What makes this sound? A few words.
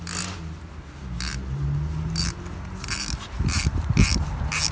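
ratchet wrench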